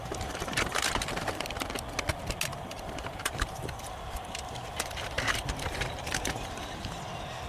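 Scattered light clicks and knocks of plastic and metal parts as the cassette deck's two tape mechanisms are handled and seated back into the front panel, with a cluster of clicks about half a second in and the sharpest knock about two and a half seconds in.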